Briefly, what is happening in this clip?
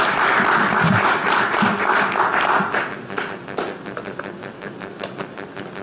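An audience applauding, fairly faint.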